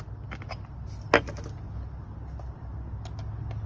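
Small plastic and metal clicks and clacks of a Tamron 20 mm lens being handled and fitted to a Sony A6000 mirrorless camera body. One sharp click a little over a second in is the loudest, with lighter clicks near the start and near the end, over a steady low rumble.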